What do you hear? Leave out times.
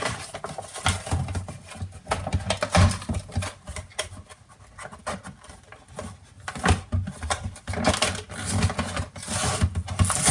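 An action figure's clear plastic blister packaging being handled and pulled open by hand: irregular crinkling and crackling with many sharp clicks and a few louder snaps.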